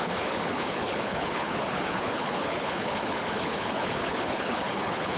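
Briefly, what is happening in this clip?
Shallow mountain stream running over stones, a steady rush of water.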